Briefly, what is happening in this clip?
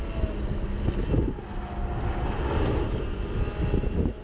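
Mazda MX-5 race car engine heard from on board at racing speed, its pitch climbing in long pulls and dropping back at the gear changes and braking points, with wind buffeting the microphone.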